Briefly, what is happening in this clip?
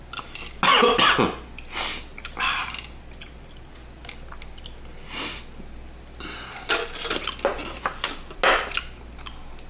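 Close-miked eating sounds: chewing with scattered clicks and clinks of cutlery and dishes.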